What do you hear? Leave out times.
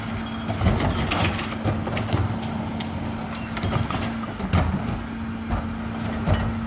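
Rear-loading recycling truck's diesel engine running at idle.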